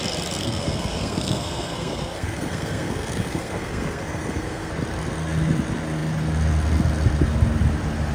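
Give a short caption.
Jet ski engine running at speed.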